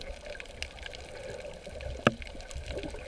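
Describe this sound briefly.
Water sloshing and trickling around a snorkeler's camera.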